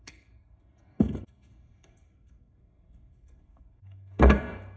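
Handling noise while a fuel line is fitted to a small plastic fuel tank on a wooden workbench: a light click, a dull thud about a second in, and a louder thud with a short ring near the end.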